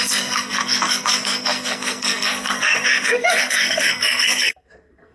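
A person laughing hard in quick repeated bursts over a faint steady hum, cutting off abruptly near the end.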